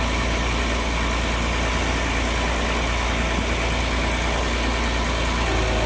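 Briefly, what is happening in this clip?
Bucket truck's engine idling steadily, keeping the boom's hydraulics running.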